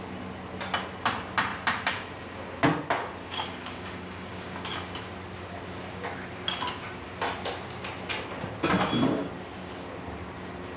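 Hand tools clinking and tapping on the handlebar fittings of a Honda CG 125 motorcycle during a handlebar adjustment: irregular sharp metallic clicks in small clusters, with a brief rasp about eight and a half seconds in, over a steady low hum.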